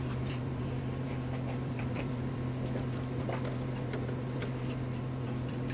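Steady low hum with scattered faint clicks and taps.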